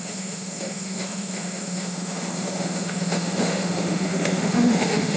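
Steady high hiss of the night-time background, with a low steady hum beneath it, growing slowly louder in the second half.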